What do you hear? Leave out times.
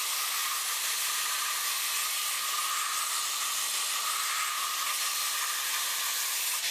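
Belt grinder running a coarse abrasive belt, sanding the edge of a leather axe sheath pressed against the contact wheel: a steady, even whir with a constant whine in it.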